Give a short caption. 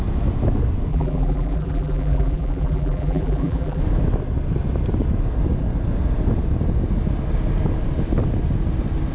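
Heavy wind rushing over the microphone while riding, with the Kymco Xciting 250i maxi-scooter's single-cylinder engine running steadily underneath at road speed.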